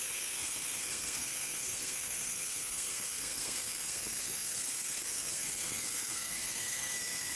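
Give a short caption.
Angle grinder with an abrasive cut-off disc, mounted on a lathe, cutting into a spinning steel workpiece: a loud, steady grinding whine with hiss.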